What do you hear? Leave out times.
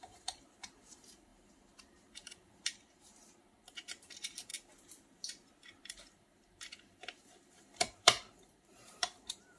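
Irregular small clicks and taps of a hand tool and small parts being handled inside an opened Mac Mini during reassembly.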